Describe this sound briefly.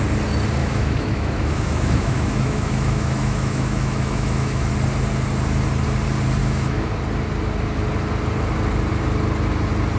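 Heavy vehicle engine running steadily with a constant low hum, amid road-traffic noise.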